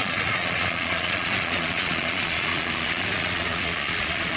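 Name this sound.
train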